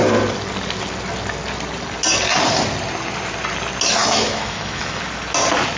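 A spatula scraping and turning chicken and green papaya curry in an aluminium kadhai, four strokes about every second and a half to two seconds, over a steady frying hiss.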